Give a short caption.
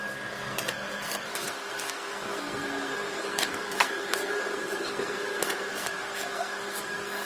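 Steady hum with a high whine from a running inverter arc welder, with scattered sharp clicks of metal throughout.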